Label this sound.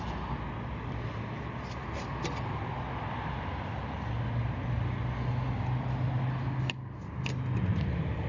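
vehicle engine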